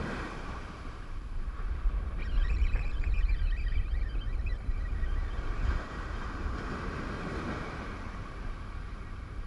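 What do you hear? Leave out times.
Ocean surf breaking and washing up the beach, swelling and fading in several waves.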